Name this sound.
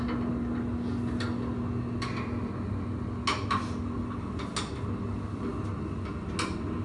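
hum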